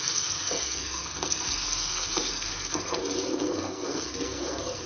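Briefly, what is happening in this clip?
Hot milk and water poured onto semolina roasted in ghee in a steel kadai, sizzling loudly as it hits the hot fat.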